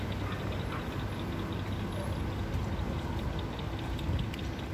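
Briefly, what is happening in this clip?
Busy city street ambience: a steady hum of traffic, with a rapid, even ticking running through it.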